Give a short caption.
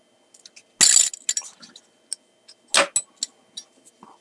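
Kiev-17 SLR camera's shutter and mirror firing.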